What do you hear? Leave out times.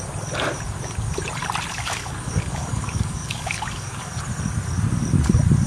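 Bare feet wading through shallow muddy water, sloshing and splashing with each step. An insect chirps steadily in the background.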